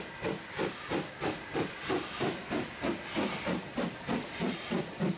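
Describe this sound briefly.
LMS Ivatt Class 2MT 2-6-2 tank engine 41312 working a goods train away from a stand. Its exhaust beats start slow and faint.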